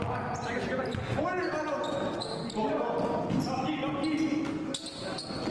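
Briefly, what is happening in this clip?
Basketballs bouncing on a gym floor, with players' voices and calls throughout, echoing in a large gymnasium.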